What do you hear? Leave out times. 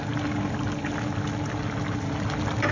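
A pot of mutton stew simmering on the stove, bubbling steadily over a constant low hum, with a few sharp knocks.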